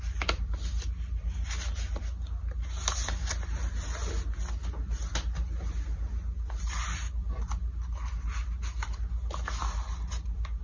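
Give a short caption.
Glossy Vogue magazine pages being handled by hand: irregular paper rustling and crinkling.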